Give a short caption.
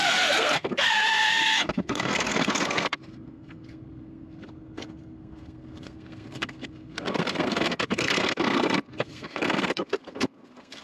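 Power grinder working welds on a sheet-metal wheel tub, throwing sparks. A long grinding pass.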